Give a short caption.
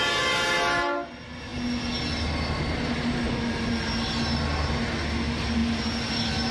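Diesel locomotive horn on Pacific National 90 class 9023 sounding three chord blasts, the last two longer.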